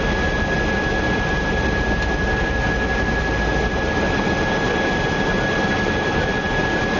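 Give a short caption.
Steady cockpit noise of an Airbus A319 in flight.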